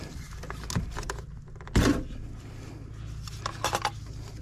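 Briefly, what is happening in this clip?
A rubber vacuum hose being worked off a vacuum gauge's fitting: soft rubbing and small clicks over a steady low hum.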